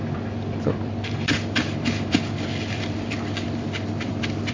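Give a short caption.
Hands pressing a ham-and-cheese cutlet into panko breadcrumbs in a stainless steel tray.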